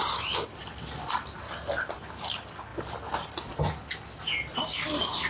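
Close-up eating sounds: wet chewing and lip smacking, with fingers squishing and mixing rice and curry on steel plates, in irregular soft clicks and squelches. A short high chirp repeats in the background about every half second to second.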